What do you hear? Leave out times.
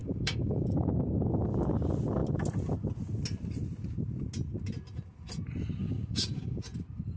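Small clicks, knocks and scrapes of hands and metal parts as a replacement DPF vaporizer is lined up and threaded in by hand under a van.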